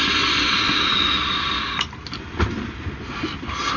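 A long direct-lung draw on an E-Phoenix Hurricane 1.4 NG rebuildable tank atomizer: a steady hiss of air through its open airflow and over the firing 0.36 ohm fused Clapton coil. The hiss stops about two seconds in, followed by a couple of sharp clicks and a soft exhale.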